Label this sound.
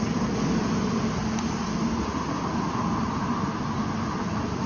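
traffic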